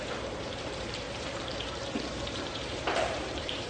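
Steady sizzling of food frying in a pan on the stove, with a single sharp knock about three seconds in.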